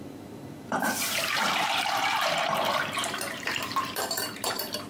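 Liquid egg-and-milk custard mixture poured from a glass bowl into a steel pot over set caramel: a splashing pour that starts suddenly about half a second in and lasts a couple of seconds, then a string of sharp clinks as the wire whisk knocks against the bowls.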